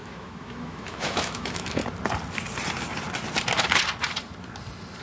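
Magazine paper rustling as a page is turned by hand, a run of crackly rustles between about one and four seconds in.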